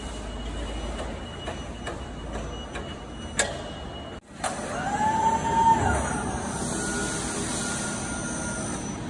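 Steady machine hum of an automated sheet-metal punching cell, with a sharp click about three and a half seconds in. Just after halfway, an electric drive motor whine rises, holds and falls as the Prima Power vacuum sheet loader moves its suction plate down onto a stack of steel sheets, then a steady hum, and a click near the end.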